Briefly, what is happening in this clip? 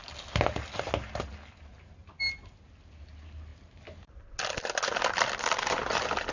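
Things crushed under a slowly rolling car tyre, a run of crackling, crunching and squashing noises in several separate stretches, with a low rumble underneath. Pomegranates burst, a soft foamy mass squashes, and a plastic toy car cracks apart.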